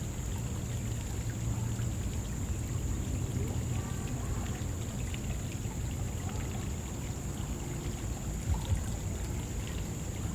A small covered bridge over a creek. A family walking by, cars cruising on the road beyond the trail. A man's heavy footsteps nearly mask the sound of the creek, but not quite.
GA, USA